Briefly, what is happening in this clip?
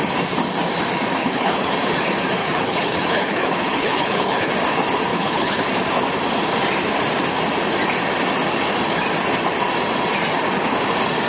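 Freight train of open-top hopper cars rolling steadily past: wheels clattering over rail joints, with a faint high wheel squeal at times on the curve.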